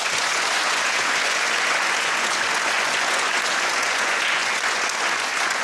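Audience applauding, starting at once and tapering off near the end.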